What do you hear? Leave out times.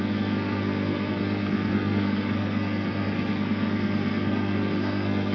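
Wood lathe motor running steadily with a low hum.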